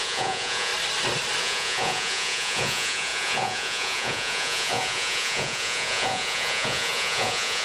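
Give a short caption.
Hunslet Austerity 0-6-0 saddle-tank steam locomotive starting away with its train.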